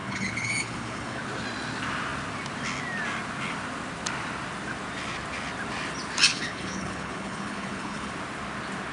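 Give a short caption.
Several birds calling: short high chirps that glide sharply in pitch, repeated in quick pairs and runs, with a few lower, coarser calls now and then.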